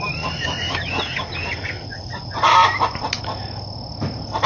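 Young Rhode Island Red chickens clucking and chirping softly, a few short calls in the first second or so. Two brief scuffing noises follow, about two and a half and four and a half seconds in.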